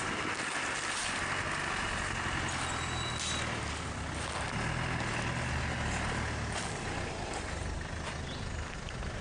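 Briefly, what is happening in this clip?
Land Rover Defender engine running at low revs as the 4x4 crawls slowly over rough off-road ground, with a few sharp knocks and clicks.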